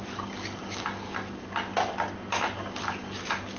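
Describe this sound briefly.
Motorised hidden-mouse cat toy running: a steady low hum with scattered light clicks and taps as its wand sweeps round under the nylon skirt.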